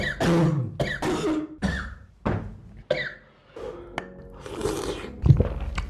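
A man coughing in a string of short coughs, choking on a sip of spicy red broth.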